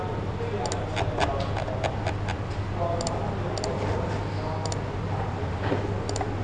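Computer mouse clicking, a scattered series of soft clicks with several quick double clicks, over a faint steady low hum.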